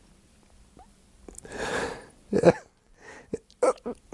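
A man crying: a long sniffling in-breath about two seconds in, followed by several short sobs and catches of breath.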